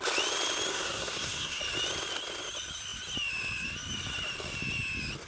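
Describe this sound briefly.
Radio-controlled truggy pulling away hard.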